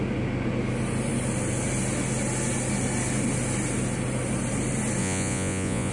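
Gasoline chainsaw running steadily as it cuts up small limbs. A high hiss comes in about half a second in and drops away near the end.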